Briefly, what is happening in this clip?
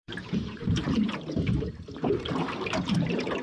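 Seawater splashing and lapping in irregular sloshes, starting abruptly a moment in.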